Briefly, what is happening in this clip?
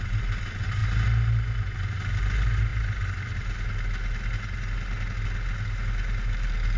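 Racing kart engine heard from onboard, running steadily at low revs with small rises and falls, idling while the kart is stopped on the track.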